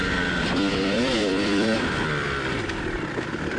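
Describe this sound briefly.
Single-cylinder two-stroke engine of a 2001 Kawasaki KX250 dirt bike running under load, its pitch rising and falling over and over as the throttle is opened and closed.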